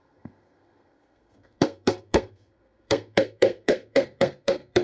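A mallet strikes a dovetailed wooden box, knocking its joints home: three blows, a short pause, then a quick even run of about eight more at roughly four a second.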